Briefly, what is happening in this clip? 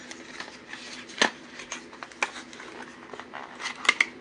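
Cardboard product box and clear plastic wrapping being handled and opened by hand: scattered clicks, taps and rustles.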